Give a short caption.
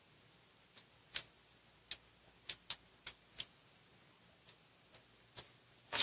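Hands handling small parts and tools on a workbench.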